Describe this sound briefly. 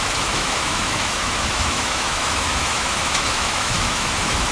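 Heavy rain falling steadily on grass, leaves and pavement.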